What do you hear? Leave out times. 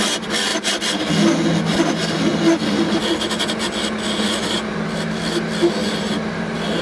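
A wood lathe running with a steady hum while a turning tool cuts the spinning resin shift knob and its timber neck, a scraping rasp that swells and eases as the tool is worked along.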